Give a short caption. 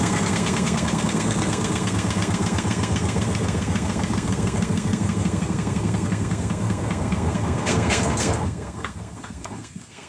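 Samsung WF80F5E0W4W front-loading washing machine winding down from a high-speed service-mode spin of about 1,160 rpm with an extremely unbalanced load.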